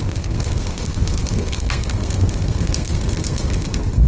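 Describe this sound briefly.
Fire crackling: a steady low rumble with scattered sharp crackles and pops.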